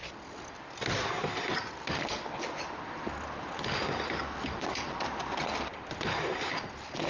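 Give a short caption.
BMX bike hitting and grinding along a skatepark ledge.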